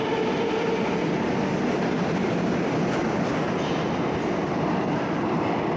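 Moscow Metro train running along the platform. A motor whine edges upward and fades about a second in, leaving a steady loud rumble of wheels and cars.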